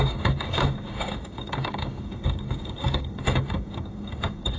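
Plastic cover of a minivan's overhead video entertainment screen being handled and pressed onto its plastic housing: a run of irregular light clicks and taps, with two louder snaps in the first second.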